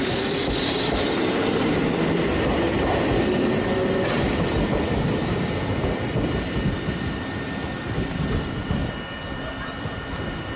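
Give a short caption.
Eizan Railway 700-series electric car pulling away and running past.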